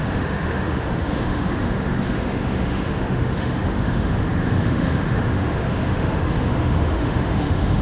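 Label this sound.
bird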